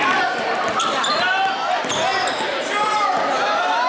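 Basketball game sounds on a hardwood gym floor: a ball bouncing and sneakers squeaking, with players and spectators calling out in a large, echoing hall.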